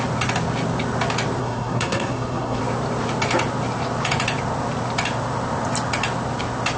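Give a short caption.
Scattered small clicks and taps.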